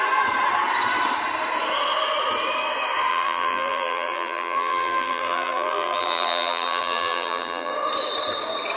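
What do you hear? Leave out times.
Pickup basketball game on a hardwood court: the ball bouncing as players dribble.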